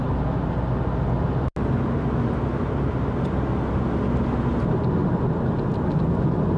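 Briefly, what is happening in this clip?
Car driving, heard from inside the cabin: a steady low rumble of engine and tyre-on-road noise.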